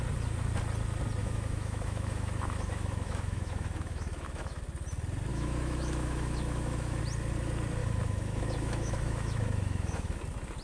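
Small motorcycle engine running steadily at low speed. It eases off about three and a half seconds in, picks up again about a second and a half later, and fades near the end.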